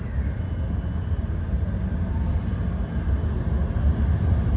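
Steady low rumble in a subway station, slowly getting louder: a subway train approaching through the tunnel.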